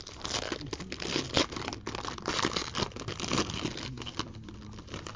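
Foil wrapper of a trading card pack being torn open and crinkled by hand. The crackling is loudest for the first four seconds or so, then thins out.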